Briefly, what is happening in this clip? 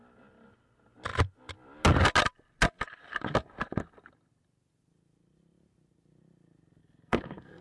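Loud knocks and clatter in two bursts.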